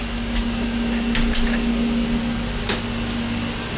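A steady low mechanical hum, with a low rumble underneath. Two sharp knocks come about one and a half seconds in and another near three seconds.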